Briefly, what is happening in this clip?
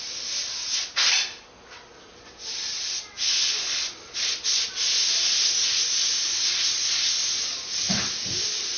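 Airbrush spraying paint onto a T-shirt: a high hiss of air that starts and stops in short spurts as the trigger is worked.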